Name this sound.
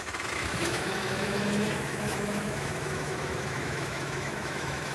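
truck engine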